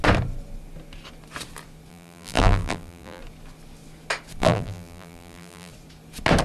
Sound effects > Human sounds and actions
A hat or a piece of fabric tossed on an empty table top.